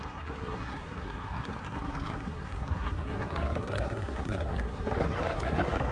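Steady road and wind noise of a moving car heard from inside, a low rumble with hiss and light crackling.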